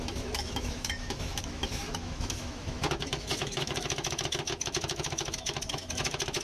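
Metal spatulas chopping and scraping rolled-ice-cream mix on a cold steel plate: a fast run of sharp metal clacks that gets denser about two and a half seconds in, over a steady low hum.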